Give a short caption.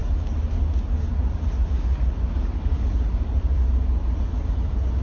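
Steady, deep rumble of a vehicle under way, heavy in the lowest tones, with an even hiss over it.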